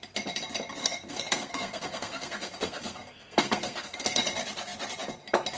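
Lime being zested on a flat metal rasp grater over a glass bowl: quick, repeated scraping strokes of the rind across the grater's teeth, with a short lull about halfway and a sharp tap near the end.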